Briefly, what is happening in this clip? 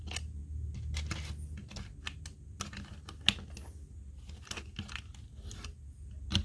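Plastic Lego pieces clicking and clattering as they are handled and pressed together, in irregular sharp clicks, with a few short rustling bursts.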